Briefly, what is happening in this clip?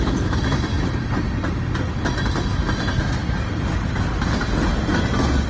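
Freight train of open-top hopper cars rolling past close by: a steady low rumble of steel wheels on rail with a running clickety-clack over the rail joints.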